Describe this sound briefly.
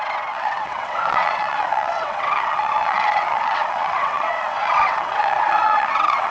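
A large flock of sandhill cranes calling, many calls overlapping into one continuous chorus at a steady level.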